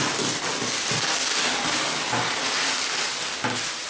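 Hands rummaging through polystyrene packing peanuts and pulling foam wrap in a cardboard box: a continuous crackling rustle.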